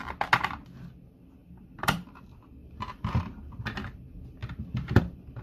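3D-printed plastic front cover of a project case being prised off by hand: a quick run of sharp plastic clicks and scrapes at the start, then single clicks about a second apart.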